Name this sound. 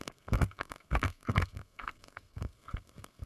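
footsteps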